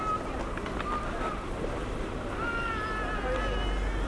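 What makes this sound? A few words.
high-pitched cry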